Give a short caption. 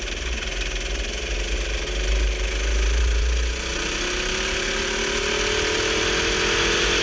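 Go-kart engine heard from the driver's seat.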